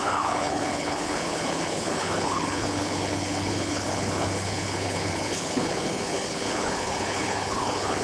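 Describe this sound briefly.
Automated palletizing line running: a steady mechanical hum of motors and conveyors.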